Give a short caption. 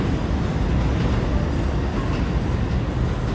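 R142-series subway train running away along the elevated track, its rumble slowly fading.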